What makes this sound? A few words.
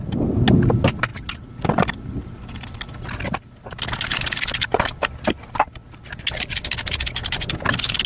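starter motor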